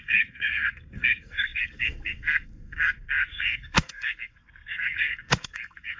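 Ducks quacking in a fast, continuous run of short calls, with two sharp knocks about three and a half and five and a half seconds in.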